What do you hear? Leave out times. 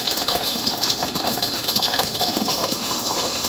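Steady trickling and splashing of water in a turtle tank, with many small drips and ticks.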